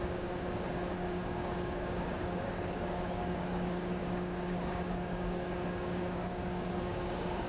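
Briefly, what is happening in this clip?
Loud, steady rush of moving air with a constant low hum under it, like a large fan or engine running.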